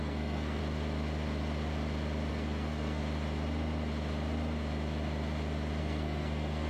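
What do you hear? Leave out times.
Kubota BX23S compact tractor's diesel engine starting on the key.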